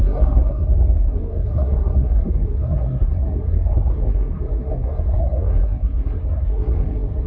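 Loud, steady low rumble of a rocket launch played over outdoor loudspeakers as the show's soundtrack, with voices talking over it.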